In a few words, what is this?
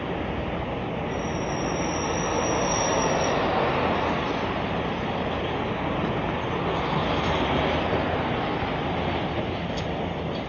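traffic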